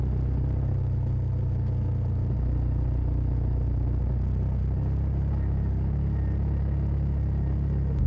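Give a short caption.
Side-by-side UTV engine running steadily, heard from inside the cab as it drives a dirt trail.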